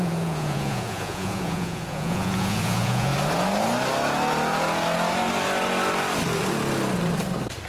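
Land Rover-based off-road trials vehicle's engine revving up and down repeatedly as it drives through deep mud, loudest in the middle, with the tyres churning and splashing through the mud.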